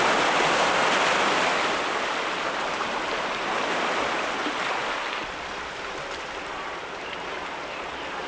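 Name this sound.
sea waves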